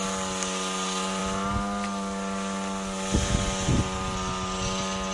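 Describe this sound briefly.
Radio-control aerobatic plane's DLE 30cc single-cylinder two-stroke petrol engine and propeller in flight.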